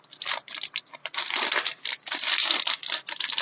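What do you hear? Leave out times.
Plastic wrapping on a sealed trading card box and its pack crinkling and tearing as they are opened by hand, in two long bursts of dense crackling with scattered crackles before.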